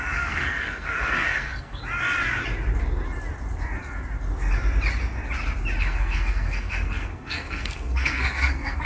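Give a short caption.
Birds calling.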